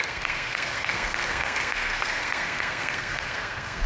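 Audience applauding, with a few sharp, close claps standing out about three times a second. The applause fades near the end.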